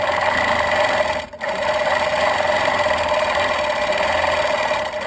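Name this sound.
quilting machine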